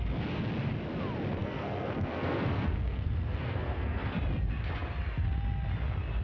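Battle noise of a fire-and-movement training exercise: a continuous, heavy rumble of gunfire and blasts, with no clearly separate single shots.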